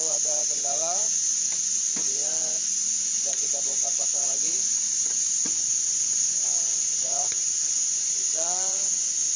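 A loud, steady high-pitched hiss runs throughout, with voices talking in the background and a couple of light clicks.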